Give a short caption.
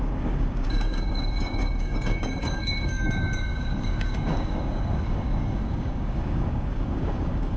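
Steady wind and tyre noise of a bicycle riding along a city street.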